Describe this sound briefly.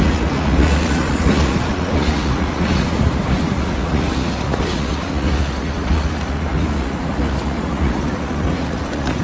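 A freight train of empty flat wagons rolling slowly past, its wheels clicking over the rail joints.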